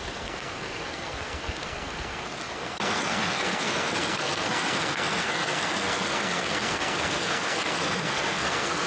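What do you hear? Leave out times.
Steady heavy rain falling on leaves, in cut-together clips that change loudness.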